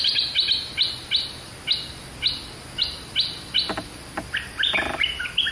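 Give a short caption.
Nok dok taeng, the Thai cage songbird, calling: a fast run of sharp repeated notes that slows and spaces out, followed later by two short bursts of quick jumbled notes.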